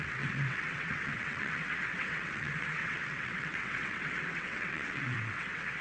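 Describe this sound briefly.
Audience in a large hall applauding steadily.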